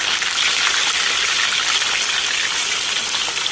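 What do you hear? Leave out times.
Fish sizzling as it goes into hot oil in a wok.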